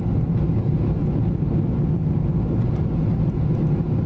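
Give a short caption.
Steady low drone inside the cabin of a Boeing 777-300ER on final approach, its GE90 engines and the airflow over the fuselage heard through the cabin wall.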